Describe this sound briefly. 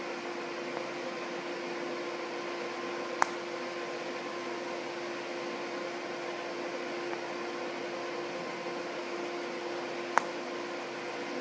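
TIG welding with a Thermal Arc Arcmaster AC/DC 200 amp HF TIG inverter: a steady hum and hiss from the machine and arc.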